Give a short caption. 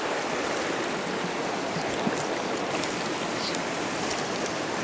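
Shallow rocky stream running steadily over a riffle, an even rushing of water.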